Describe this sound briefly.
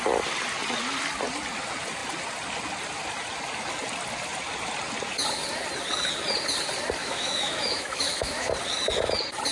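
Shallow rocky stream flowing over stones, a steady rush of water.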